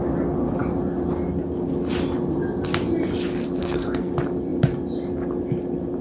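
Close-up eating sounds of cheese fries and roast beef: wet chewing and mouth noises, with a few sharp clicks of a metal fork against the plate, over a steady faint hum.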